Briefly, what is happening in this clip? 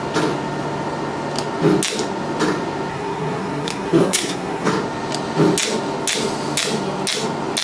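Candela GentleMax Pro hair-removal laser firing pulses as it works along the neck.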